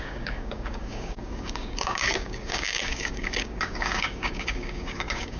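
Hands tearing and crinkling the small wrappers and tiny cardboard box of a Toy Mini Brands blind capsule. A few faint ticks at first, then bursts of rustling and tearing from about one and a half seconds in.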